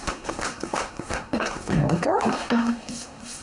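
A deck of oracle cards being shuffled by hand, a quick run of soft card clicks and riffles, with a brief murmured voice partway through.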